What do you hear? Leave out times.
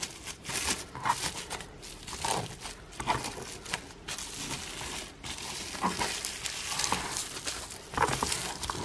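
Plastic cling film crinkling and crackling, irregular and continuous, as it is rolled and twisted tight around a log of shredded meat filling.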